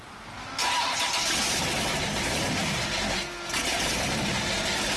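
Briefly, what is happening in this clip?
V8 engine of a custom motorcycle running steadily.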